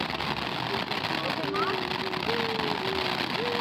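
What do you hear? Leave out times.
Ground fountain fireworks spraying sparks: a steady hissing crackle thick with tiny pops.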